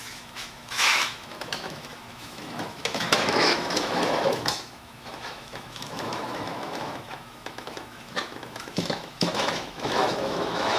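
A bare window air-conditioner chassis being handled and turned on a table: irregular scraping and rubbing of its sheet-metal and plastic parts, with scattered sharp clicks and a few knocks.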